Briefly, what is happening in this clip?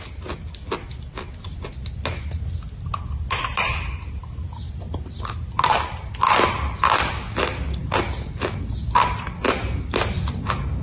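A person chewing a mouthful of chalk tiles.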